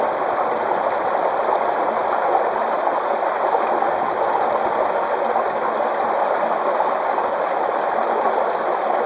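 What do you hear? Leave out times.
Shallow rocky stream running over stones and small cascades: a steady rush of flowing water.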